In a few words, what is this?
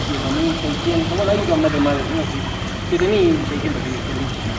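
speech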